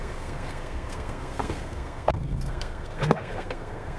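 A passenger getting into a car's front seat: clothing and bag rustling, with a few knocks and bumps as she settles, the loudest about three seconds in, over steady car-cabin noise.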